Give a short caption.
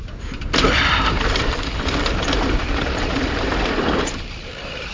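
Mountain bike riding fast down a dirt trail: wind buffeting the body-worn camera's microphone, with the tyres on dirt and the bike's chain and frame clattering over rough ground.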